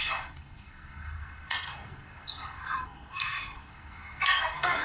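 A spoon clinking against a ceramic bowl while stirring sauce: a few sharp clinks about a second or two apart, the loudest near the end, with softer stirring sounds between.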